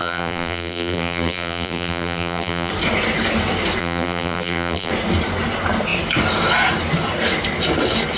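Close-up eating sounds: gloved hands tearing apart soft, fatty braised pork knuckle, with wet, sticky squelches, smacking and chewing. Irregular clicks and short bursts, the biggest about a second in and again near the end.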